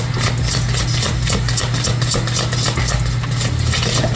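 Oracle cards being shuffled by hand: a quick run of light clicks and taps, about five a second, over a steady low hum.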